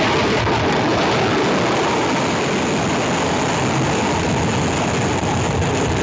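Kerala temple-festival fireworks (vedikettu) barrage going off at close range: countless bursts running together into one continuous, loud roar.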